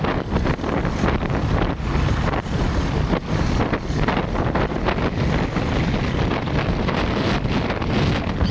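Wind buffeting the microphone of a camera moving along an open highway: a loud, steady rush of wind noise with frequent short gusts.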